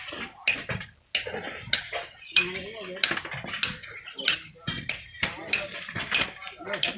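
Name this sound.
hammer on stone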